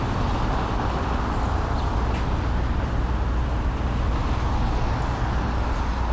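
Steady city traffic noise: a continuous rumble and hum of passing cars, with no single event standing out.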